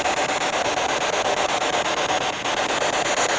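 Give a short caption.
A spirit box sweeping through radio stations, giving a steady hiss of static that flickers quickly in level.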